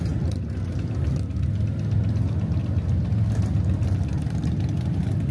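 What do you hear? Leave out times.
Motorcycle engine idling at a steady, even pitch, with no revving.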